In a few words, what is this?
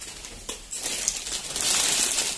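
fabric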